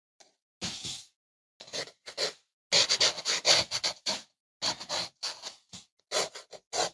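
Fineliner pen scratching across thick watercolour paper in quick, irregular sketching strokes, starting about half a second in.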